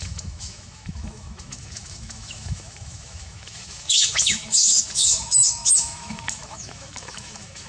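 A baby macaque giving a quick run of about six shrill, high-pitched cries, roughly three a second, starting about three and a half seconds in.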